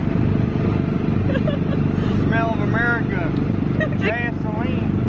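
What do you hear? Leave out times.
Small gasoline engine of a Tomorrowland Speedway ride car running steadily as the car drives along the track, with voices over it.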